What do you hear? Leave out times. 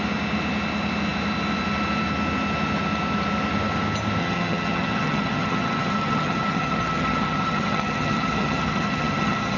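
An engine idling steadily: a low hum with a constant high-pitched whine over it.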